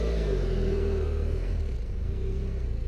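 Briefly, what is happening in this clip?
Adventure motorcycle engine running while riding, under heavy wind rumble on the microphone.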